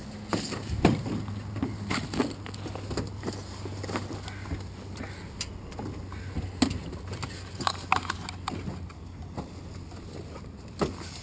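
Scattered knocks, thumps and rustles of luggage being handled and loaded into a de Havilland DHC-2 Beaver floatplane, bags bumping its metal float and fuselage. A steady low hum sits underneath and fades out about nine and a half seconds in.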